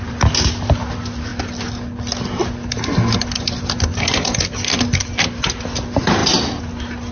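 Locking pliers (vise grips) clicking and scraping on a rusted exhaust manifold stud as it is twisted back and forth out of the cylinder head: scattered sharp metal clicks, thickest about four to five seconds in, with a few more near the end.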